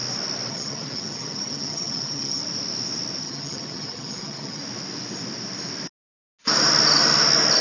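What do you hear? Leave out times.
Summer insects, crickets or katydids, chirping in a steady high trill with a regular pulsing beat.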